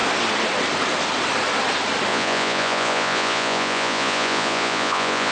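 Steady rushing of running water from aquarium filtration and plumbing, with a brief short tone about five seconds in.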